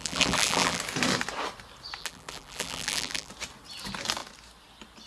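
Cardboard shipping carton being cut open and its flaps pulled back: a long scraping rustle of cardboard and packing tape about half a second in, then shorter rustles and knocks of the flaps.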